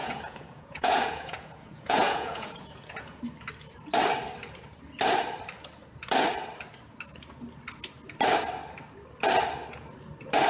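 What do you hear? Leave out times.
Marching band drum line tapping out a steady street beat.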